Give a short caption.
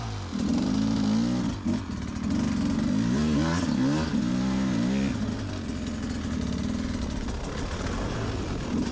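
Enduro dirt bike engine being ridden, its note rising and falling again and again with the throttle.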